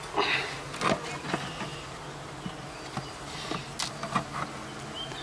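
Honey bees buzzing steadily around an opened top-bar hive, with a few sharp knocks as the wooden top bars are shifted and pried apart, the loudest about half a second in.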